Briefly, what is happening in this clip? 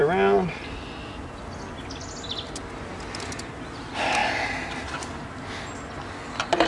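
Honeybees buzzing around an opened top-bar hive as a comb is lifted out, a steady hum throughout. Several short knocks and scrapes of the wooden top bars and comb being handled break through it.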